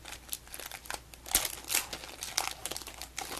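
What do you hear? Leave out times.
Foil wrappers of Panini Select basketball card packs crinkling and tearing as they are opened by hand, in three spells of crackling with quieter gaps between.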